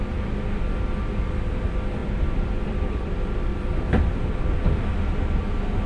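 Onboard running sound of a JR West 201 series electric train at about 85 km/h, heard inside the motor car: a steady rumble of wheels on rail with several steady tones over it. A brief sharp sound cuts through about three and a half seconds in.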